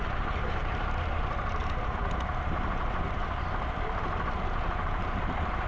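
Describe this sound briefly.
Model train running along the layout track: a steady whine with a low hum and the rolling noise of its wheels on the rails, picked up close by the camera riding on the train.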